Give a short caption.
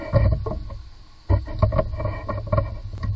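Hands working on parts at the top of a car engine, making irregular clicks and knocks of plastic and metal over a low rumble.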